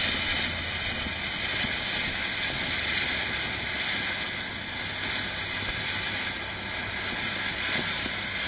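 TNT Sunflower ground firework burning, with a steady hiss as it sprays sparks and pours out smoke.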